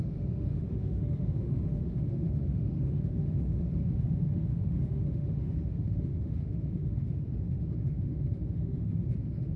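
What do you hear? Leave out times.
Steady, loud rumble inside the economy cabin of a Boeing 777-200ER as it climbs out just after takeoff: engine noise and airflow at high power.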